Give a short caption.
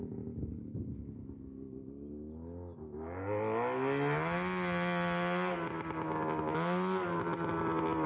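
Yamaha 440cc two-stroke engine in a golf cart, running under way.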